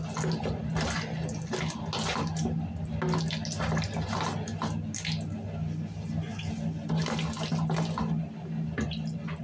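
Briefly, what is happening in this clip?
A hand squishing chicken pieces through a thick yogurt and gram-flour marinade in a steel bowl: faint wet squelches and scattered soft clicks, over a low steady hum.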